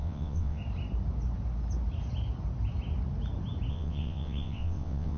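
Small songbirds chirping: a run of short, quick notes, thickest from about half a second in until near the end, over a steady low rumble.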